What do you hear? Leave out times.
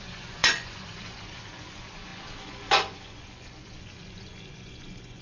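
Metal spatula stirring and scraping a thick curry in a metal kadai, with sharp clinks against the pan and the steady sizzle of the curry frying down.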